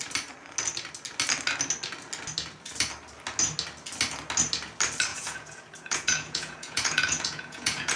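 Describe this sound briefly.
Many glass marbles rolling and clattering down a wooden marble run, clicking on the wooden spiral and plank tracks and against each other.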